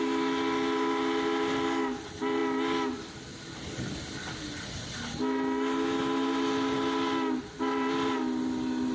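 Chime steam whistle of a USATC S160-class 2-8-0 steam locomotive sounding several notes at once in a pattern of blasts: a long blast and a short one, then after a pause a long blast followed by another. This is plausibly a grade-crossing signal. Steam hisses and the locomotive runs between the blasts.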